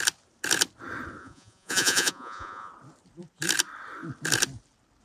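Camera shutter firing in burst mode: single clicks and short rapid runs, the longest about six frames in half a second around one and a half seconds in.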